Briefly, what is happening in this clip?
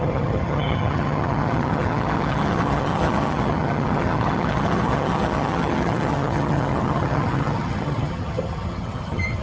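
A car driving across a paved lot.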